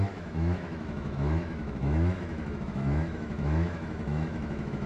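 Piaggio Zip 50 scooter engine revving in repeated surges, about one every 0.7 seconds, as the throttle is blipped on and off to lift and hold the front wheel in a wheelie.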